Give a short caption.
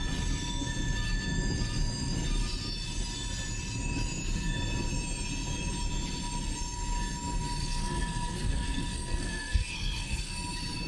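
Coal train's freight cars rolling past over a steady low rumble. The steel wheels squeal against the rails, and several high squeals of different pitch come and go.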